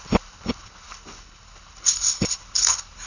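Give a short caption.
Pages of a small paper sketchbook being turned and handled by fingers: scattered short paper rustles, clicks and taps, with a faint steady hum beneath.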